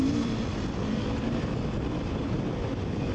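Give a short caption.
Dirt bike engine running while being ridden along a trail, its note rising and falling as the throttle changes.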